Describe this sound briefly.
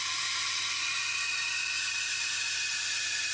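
Tormek T8 water-cooled sharpener running, its coarse stone grinding the steel of a Global knife blade held in a jig: a steady grinding hiss over the machine's low hum, as the edge is passed along the stone to grind out a large chip.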